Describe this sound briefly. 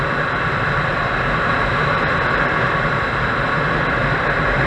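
Motorcycle on the move at a steady speed: constant wind and road rush on the action camera's microphone, with the engine running evenly underneath.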